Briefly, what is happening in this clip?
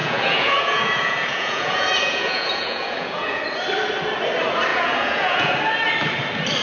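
Live basketball game in a gym: many voices of players and crowd calling out at once, with a ball bouncing on the hardwood court.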